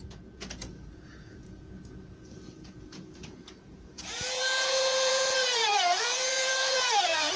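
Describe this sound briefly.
Makita trim router running and cutting a finger-pull groove in a timber door, a high motor whine that dips in pitch again and again as the bit takes load and recovers in between.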